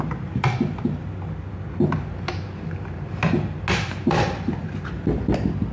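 Belt sander parts being handled and fitted by hand: the metal platen plate clicks and knocks against the plastic housing and rollers in a string of irregular taps. The two loudest knocks come a little past the middle.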